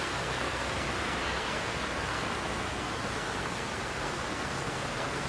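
A steady, even hiss of noise with no pitch or rhythm, starting suddenly.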